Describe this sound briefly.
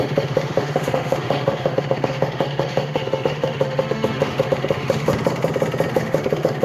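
Kawasaki Ninja 150 RR two-stroke engine running at idle through an aftermarket CLD stainless-steel exhaust, a steady rapid popping beat.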